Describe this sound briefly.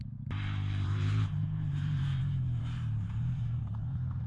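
A KTM 890 Duke R's parallel-twin engine pulling hard past the microphone, heard in spliced clips.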